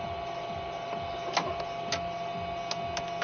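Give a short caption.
3D printer running.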